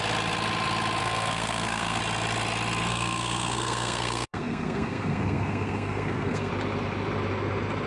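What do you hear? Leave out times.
Sonalika tractor's diesel engine running steadily, hitched to a trailer full of soil.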